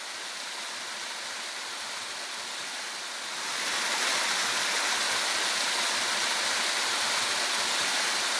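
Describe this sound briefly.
Water cascading down a low stepped stone weir.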